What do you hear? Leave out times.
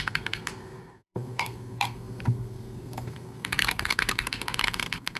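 Akko ACR Pro Alice Plus mechanical keyboard with SAL-profile keycaps typed on in fast runs of keystrokes.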